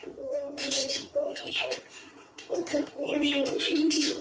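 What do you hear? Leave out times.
Pet budgerigars chattering, with many short, sharp chirps coming in quick bursts.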